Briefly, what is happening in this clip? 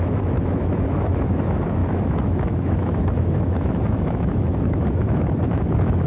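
Boat motor of a small tunnel-hull boat running steadily under way, a constant low hum, with wind buffeting the microphone.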